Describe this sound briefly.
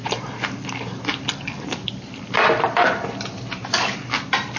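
Close-miked eating: a person chewing and smacking on a mouthful of udon hot pot.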